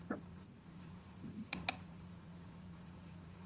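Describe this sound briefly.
Scattered sharp clicks of a computer keyboard, about eight in all with two close pairs among them, over a faint steady low hum.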